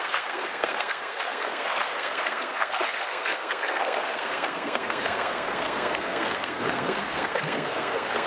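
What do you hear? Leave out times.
Fast river water rushing through a rapid around an inflatable PVC boat drifting down it, a steady rush that slowly grows louder.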